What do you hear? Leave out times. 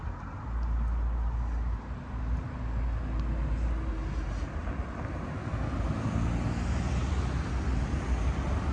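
Street traffic: cars pass one after another, their engine and tyre noise swelling and fading over a steady low rumble.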